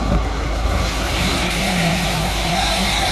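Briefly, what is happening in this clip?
Gas chainsaw cutting fir wood, running at high revs in two long stretches, its pitch sagging and recovering as the chain bites, over a steady low engine hum.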